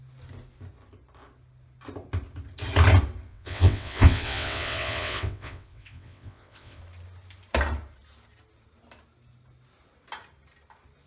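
Knocks and clunks of a small metal bracket being set against drywall, with a power drill/driver running for about a second and a half around four seconds in, driving a screw into the bracket over a drywall anchor; one more sharp knock near eight seconds in.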